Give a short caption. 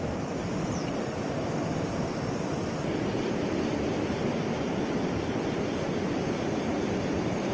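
River water rushing steadily, an even noise with nothing standing out.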